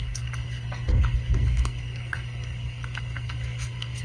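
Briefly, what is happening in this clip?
Cat chewing food from a ceramic bowl: many small sharp clicks of the teeth, with a few soft low thumps.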